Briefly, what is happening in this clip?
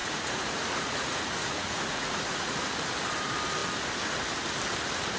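Heavy rain pouring down, a steady, dense hiss.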